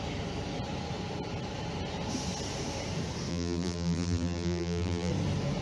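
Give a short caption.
Train running.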